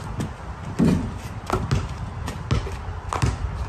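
Balls bouncing on a concrete driveway: about six sharp bounces at uneven intervals, the loudest about a second in.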